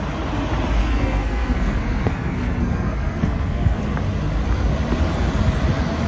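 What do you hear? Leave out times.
Street traffic: cars driving past on the road alongside, a steady noise of engines and tyres.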